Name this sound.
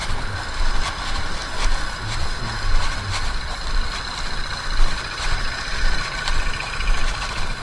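wind noise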